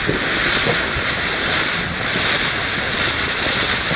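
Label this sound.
firework fountain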